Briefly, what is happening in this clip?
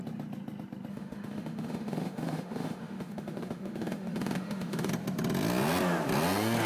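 Honda Spree 49cc two-stroke scooter engine running steadily.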